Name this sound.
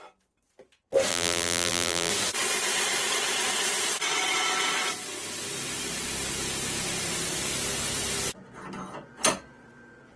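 grinder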